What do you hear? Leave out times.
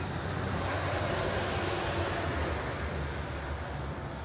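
Heavy rain falling steadily.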